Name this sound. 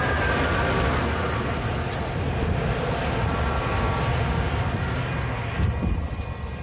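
passenger train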